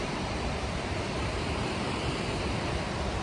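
Steady wash of ocean surf with wind rumbling on the microphone.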